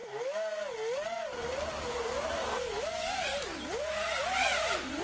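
FPV drone's electric motors and propellers whining, the pitch swinging up and down continuously with the throttle, and getting louder and higher near the end.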